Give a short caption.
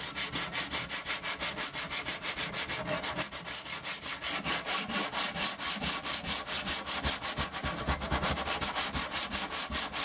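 Hand sanding with sandpaper over dried putty on a metal ammunition box.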